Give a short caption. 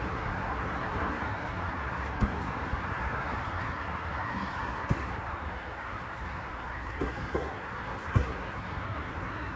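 Weight plates hanging from straps on a loaded yoke bar knocking and clanking faintly now and then as the yoke is carried, over steady room noise.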